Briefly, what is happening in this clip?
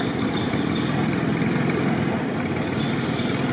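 Outdoor forest ambience: a steady low rumble of background noise.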